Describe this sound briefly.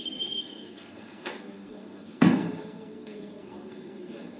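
Whiteboard duster wiping and tapping against a whiteboard as the board is erased.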